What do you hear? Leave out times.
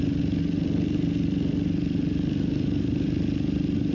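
Yamaha Warrior 350 quad's single-cylinder four-stroke engine running at a steady, even speed while the quad is ridden along a dirt track.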